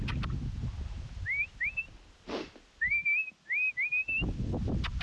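A person whistling to call a dog: six short rising whistles, two and then four, with rustling and crackling in dry brush at the start and again near the end. The sound cuts off abruptly near the end.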